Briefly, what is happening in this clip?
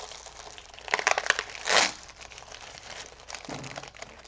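Clear plastic packaging of a small diamond painting kit crinkling as it is handled and torn open.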